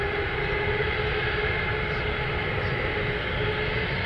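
Boeing 787 airliner's jet engines running on the runway: a steady rumble with a whine in several tones. Right at the end the whine starts to rise as the engines spool up.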